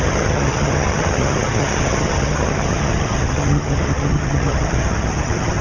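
Heavy storm surf crashing and churning along a seawall, with strong blizzard wind buffeting the microphone, the gusts heavier from about halfway.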